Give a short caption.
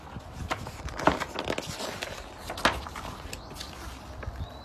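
Pages of a picture book being turned and handled: soft rustling with scattered clicks.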